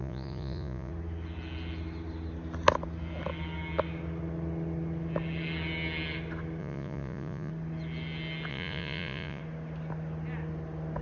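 Steady low mechanical hum of an idling engine, with a sharp click about two and a half seconds in and four drawn-out higher calls, each about a second long, over it.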